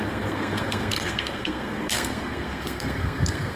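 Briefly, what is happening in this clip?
Niko NK-562 industrial ceiling fan running with a steady whir, with a scatter of sharp clicks and short rustles over it.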